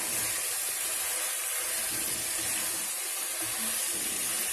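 Raw chicken pieces frying in hot oil in a pot with a steady, watery sizzling hiss, as the water the meat releases cooks off; a spoon stirs them through the pan.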